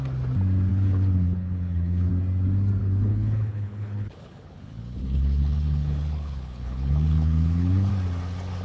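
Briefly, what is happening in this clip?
Jeep Wrangler Unlimited Rubicon's V6 engine running under load at a steady pitch that shifts in steps.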